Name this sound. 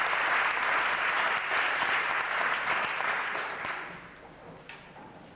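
applause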